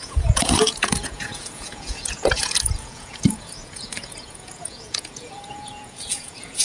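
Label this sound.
clicks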